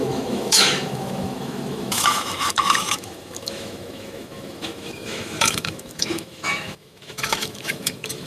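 Steel spoons clinking and scraping against stainless steel plates and a steel bowl as food is served, in scattered single clinks. The sharpest, loudest clink comes about half a second in.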